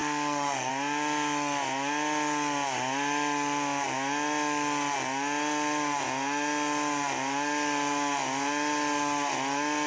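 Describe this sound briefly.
Large two-stroke chainsaw (New West 070 with a STIHL bar) running at full throttle under load, ripping a log lengthwise along the grain.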